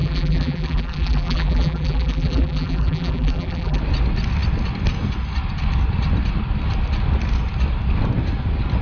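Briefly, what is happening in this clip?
Wind rushing over a bicycle-mounted camera's microphone, with road and traffic noise from riding beside cars, and irregular sharp clicks scattered throughout.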